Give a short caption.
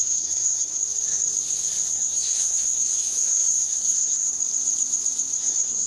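Crickets chirping at night: a steady, high, rapidly pulsing trill that runs without a break.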